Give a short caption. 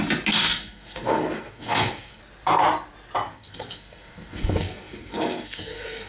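Small hard plastic parts handled and knocked on a hard tabletop.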